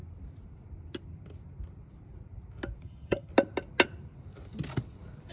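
Small metal garden trowel working potting soil in a glazed ceramic pot: a few sharp taps against the pot and soil, a quick run of them around two and a half to three and a half seconds in, then a rustling scrape of soil near the end.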